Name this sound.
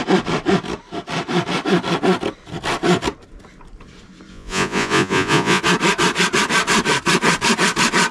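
hand saw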